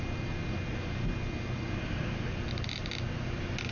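Steady low room hum with a faint high whine, broken by a soft thump about a second in and two short runs of faint rapid clicking in the second half.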